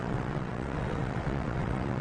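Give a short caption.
Steady low rumble of city background noise, with no separate events standing out.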